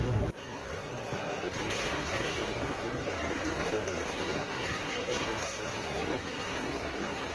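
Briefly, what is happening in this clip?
Passenger coaches of an express train rolling past along a station platform, their wheels rumbling on the rails.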